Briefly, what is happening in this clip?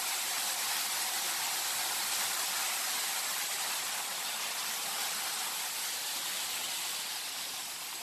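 Fountain water falling and splashing into its pool.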